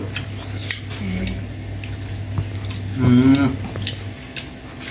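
Knife cutting and scraping the skin of a young green mango, a few short crisp clicks and scrapes, with a low hum that stops about four seconds in. About three seconds in, a short wavering vocal sound is the loudest thing.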